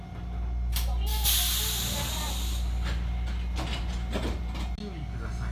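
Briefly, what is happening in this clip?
Chikuho Electric Railway 3000-series electric car at speed, heard through open windows. Its nose-suspended traction motors are growling, with a deep rumble that swells and fades.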